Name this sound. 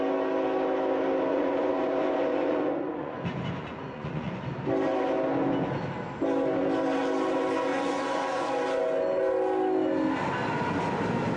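train horn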